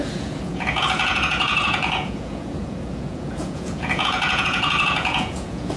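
Perry the Platypus plush toy sounding Perry's rattling chatter through its small speaker, twice, each burst about a second and a half long.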